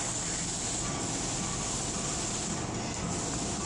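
Steady background hiss of room noise with no distinct event, apart from a faint tick about three seconds in.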